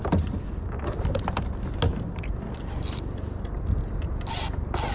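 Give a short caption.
Saltwater spinning reel cranked against a hooked fish, with scattered clicks, knocks and scrapes from the tackle and kayak over a steady wash of water and wind.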